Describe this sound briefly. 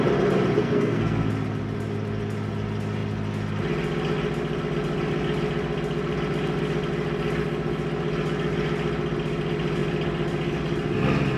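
BMW E92 M3's S65 V8 running just after a cold start.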